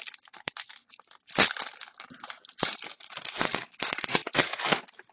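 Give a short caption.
Plastic wrapping on a trading card pack crinkling and tearing as it is pulled open by hand, with many sharp crackles.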